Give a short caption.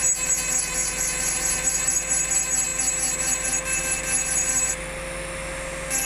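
Handheld engraving drill with a large diamond ball burr wet-grinding into a crystal vase in repeated short strokes: a steady motor whine with a hissing grind each time the burr bites the glass.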